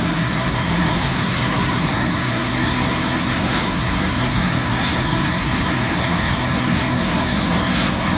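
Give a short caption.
Small wood chipper-shredder's engine running at a steady speed, with scattered sharp cracks and ticks as dry grass stalks and twigs are fed into the hopper and shredded.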